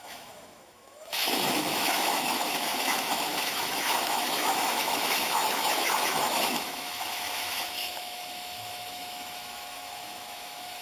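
Plasma cutter torch on a CNC plasma table firing: a loud even hiss starts suddenly about one and a half seconds in, runs about five seconds, then drops to a softer hiss. A steady high whine is heard before the loud hiss and again once it softens.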